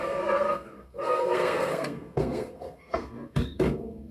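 Handling noises at a sewing machine: two rough rubbing, rustling stretches of about a second each, then a few sharp clicks.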